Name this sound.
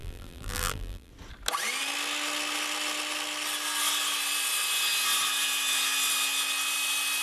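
circular saw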